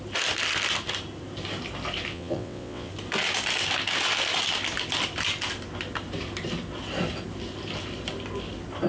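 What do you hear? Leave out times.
A plastic-gloved hand handling wet marinated diced pork on a parchment-lined metal oven tray: crinkling of the baking paper and glove.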